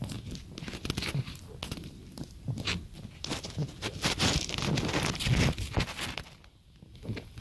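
Ferrets scrabbling and scuffling in the loose soil of a rabbit burrow: irregular scratching and crackling with a few sharp knocks, loudest a little past halfway, then a brief lull near the end.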